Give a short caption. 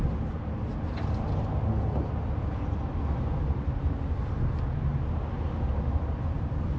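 A steady low rumble like an engine running nearby.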